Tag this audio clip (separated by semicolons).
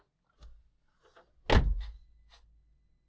bang; car; close; door; outside; shut